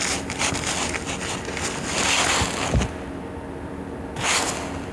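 Soft rustling from a toy baby doll and its clothes being handled close to the microphone, with one dull thump about three seconds in and a short rustle near the end.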